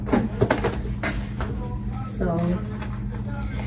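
A few light taps and rustles of paper and cardboard being handled, in the first second and a half.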